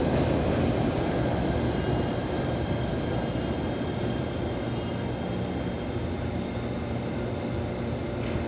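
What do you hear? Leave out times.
PATH PA-5 subway train running in an underground station.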